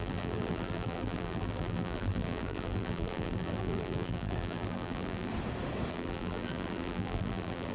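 Empty coal cars of a freight train rolling past, a steady rumble of wheels on the rails, with a few faint, brief high squeals from the wheels near the middle.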